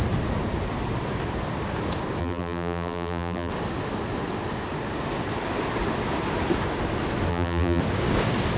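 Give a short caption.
Ocean waves washing against a rock wall, with wind buffeting the microphone.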